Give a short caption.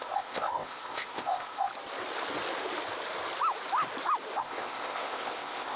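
Shallow river water running over stones.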